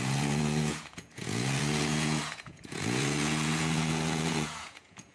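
Makita three-function cordless hammer drill-driver, set to its hammer setting, run with no load in four trigger pulls. Each time the motor spins up to a steady whine, then stops. The last run continues past the end.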